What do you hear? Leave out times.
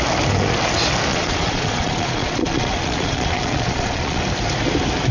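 Chicken pieces stewing in their juices in a stainless steel pan, a steady bubbling hiss.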